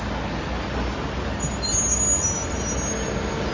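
Vehicle engine running steadily: an even low rumble with no distinct events.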